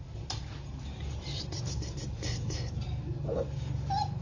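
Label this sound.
dog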